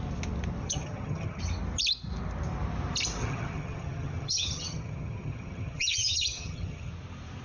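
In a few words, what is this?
lovebird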